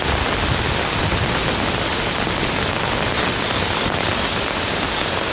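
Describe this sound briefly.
Steady rain falling on wet rock and concrete.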